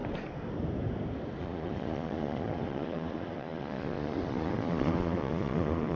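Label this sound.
ocean waves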